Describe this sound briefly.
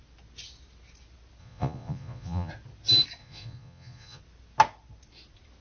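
Scattered knocks, clicks and rustles of hands handling an Instant Pot electric pressure cooker and its power cord as it is plugged in.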